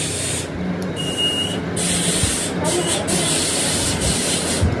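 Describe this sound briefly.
Steady hiss that breaks off briefly several times, with light scraping and clicking of steel parts worked by hand with a pick.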